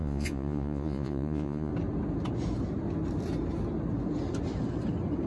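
Airliner cabin noise: a steady, loud, low roar of engines and air rushing past the fuselage, unchanging throughout.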